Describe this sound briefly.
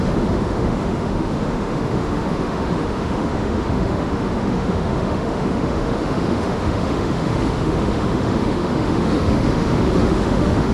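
Ocean surf washing steadily onto the shore, with wind rumbling on the microphone.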